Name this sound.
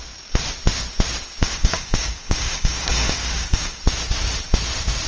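clicking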